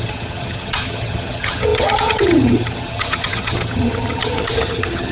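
Irregular sharp plastic clicks, several a second, from a cheap see-through airsoft MP5 being worked in the hands, its fire selector set to semi-auto.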